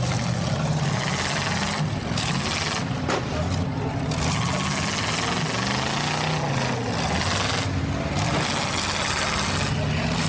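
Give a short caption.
Demolition derby cars' engines revving up and down as they ram each other, with a few knocks of car bodies colliding over a steady roar of engine and crowd noise.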